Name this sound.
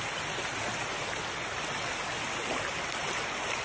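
river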